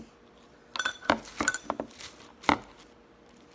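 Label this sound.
metal straw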